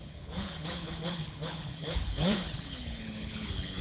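Kawasaki KX65 two-stroke dirt bike engine heard from a distance, its revs rising and falling in a quick regular pattern. There is a sharper rise about two and a half seconds in, then it holds steady.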